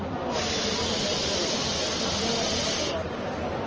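A box mod firing a freshly dripped rebuildable atomizer during a long draw: a steady hiss of the coil vaporising the e-liquid and air being pulled through it, starting about half a second in and cutting off sharply after about two and a half seconds.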